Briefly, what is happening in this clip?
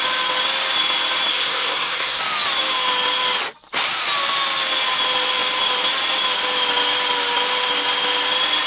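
Corded electric chainsaw (Dnipro-M DSE-24DS, 40 cm bar) on a homemade rail sawmill ripping a walnut log lengthwise into boards: a steady high motor whine.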